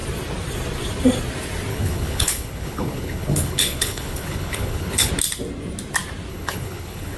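Metal parts on the gearbox head of a Stihl brush cutter clicking and clinking as the cup/thrust plate is turned by hand and locked with the locking pin so the cutting attachment can be loosened. About eight sharp, irregular clicks.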